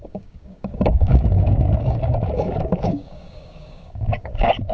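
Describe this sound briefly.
Underwater close to a boat hull.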